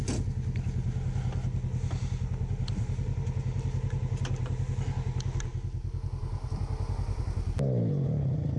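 Side-by-side UTV engine running at low revs with a steady, pulsing throb, with a few sharp clicks of rock and gravel. About seven and a half seconds in, the sound cuts to a dirt bike engine revving up and down as the bike rides the trail.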